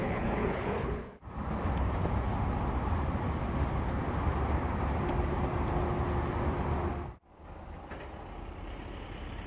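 Steady outdoor vehicle and traffic noise with a strong low rumble. It cuts out abruptly twice, about one and a half and seven and a half seconds in, and is quieter after the second break.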